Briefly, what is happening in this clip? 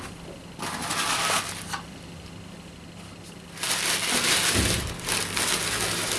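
Crumpled tissue paper crinkling and rustling as a wool ball is taken from a small cardboard box and unwrapped: a few light clicks.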